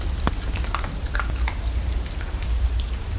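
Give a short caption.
A small puppy chewing a treat.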